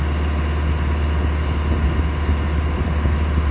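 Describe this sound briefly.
Kubota DC-105X combine harvester running steadily, its engine and machinery giving a constant low drone.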